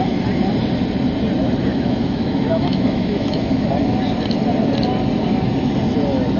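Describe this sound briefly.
Steady low mechanical drone of an airport apron beside a parked jet, with a crowd talking.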